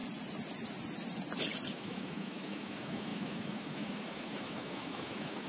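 Steady high-pitched chirring of insects, unbroken throughout, with a single faint click about one and a half seconds in.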